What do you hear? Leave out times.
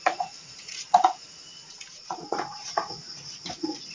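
Knife cutting chayote squash by hand: irregular small clicks as the blade goes through, with pieces dropping into a stainless steel bowl and giving brief light rings. A steady high insect chirring runs underneath.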